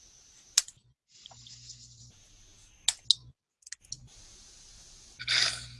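Computer mouse clicks: one sharp click about half a second in and a quick pair near the middle, over a hiss and low hum that cut in and out. A short breathy rush of noise comes near the end.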